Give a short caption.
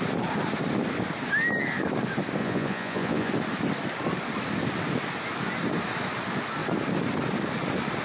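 Small waves breaking and washing in shallow surf, with wind buffeting the microphone and voices mixed in.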